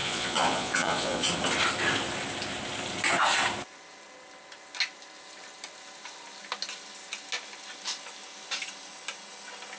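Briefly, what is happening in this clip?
Stuffed bitter gourds and masala sizzling in hot oil in a frying pan while a steel spatula scrapes, stirs and taps against the pan, with a dozen or so sharp scrapes and knocks over the sizzle; the masala is being fried together with the gourds.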